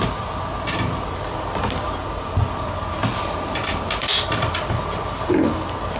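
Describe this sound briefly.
Plastic Lego bricks being handled and snapped together.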